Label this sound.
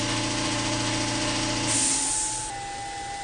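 milling machine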